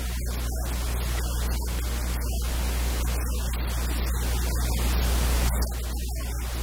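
Steady static-like hiss over a low, constant electrical hum, with no other sound standing out.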